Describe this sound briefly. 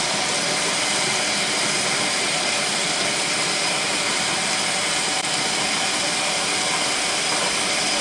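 Kuppet twin-tub portable washer running: a steady motor hum with a constant mechanical drone and noise that holds at the same level throughout.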